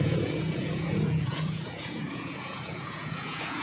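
A vehicle engine running nearby, a steady low hum that drops away just under two seconds in, leaving quieter traffic and outdoor noise.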